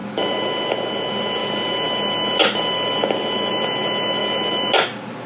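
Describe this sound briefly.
Police scanner radio feed played through a speaker.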